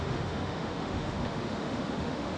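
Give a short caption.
Shallow rocky river flowing over stones.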